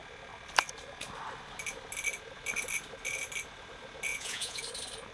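Small spinning reel on an ice-fishing rod being cranked in a series of short bursts, a hooked panfish being reeled up. A sharp click about half a second in.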